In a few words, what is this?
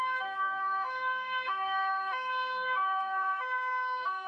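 siren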